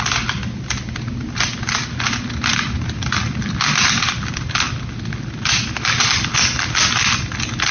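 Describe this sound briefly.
3x3 Rubik's Cube being turned by hand.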